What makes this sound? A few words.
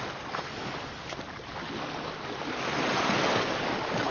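sea waves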